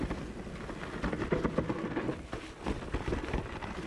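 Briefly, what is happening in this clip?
Wind rushing over the camera microphone with the rumble and rattle of a Propain Ekano electric mountain bike riding down a dirt trail, surging and easing with the terrain.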